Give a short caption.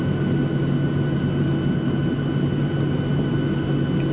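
Boeing 737-800's CFM56 jet engines running at taxi idle, heard inside the cabin as steady engine noise with constant whining tones.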